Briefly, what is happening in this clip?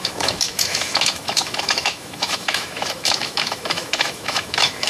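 Rapid, irregular clicking and tapping of small hardware being fitted by hand onto a wooden jig that holds a hydraulic crimping tool.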